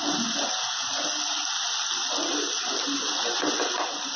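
Kadai paneer gravy sizzling in the pan as it is stirred with a wooden spatula: a steady hiss with two sharp taps near the end.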